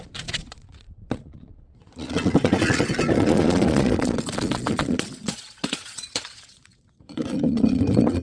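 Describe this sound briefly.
Glass breaking again and again.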